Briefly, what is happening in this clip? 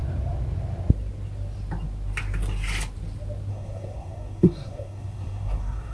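Garden hose spray nozzle hissing as water sprays over garden plants, swelling and easing in strength.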